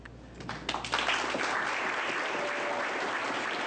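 A crowd applauding: a few scattered claps, then about a second in the full applause sets in and holds steady.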